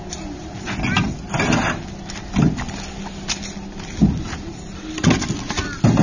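Hollow concrete blocks being set down on hard dirt and on one another: several short, dull thuds a second or so apart. A voice calls briefly about a second in.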